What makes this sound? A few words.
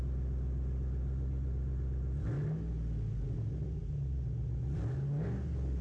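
truck engine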